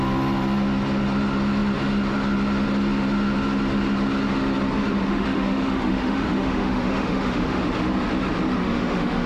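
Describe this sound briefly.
Kawasaki B1's two-stroke single-cylinder engine heard from the rider's seat, pulling steadily in gear with its pitch slowly climbing.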